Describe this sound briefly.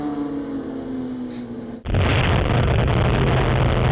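BMW M3 race car at full throttle passing a trackside camera, its engine note falling in pitch and fading as it drives away.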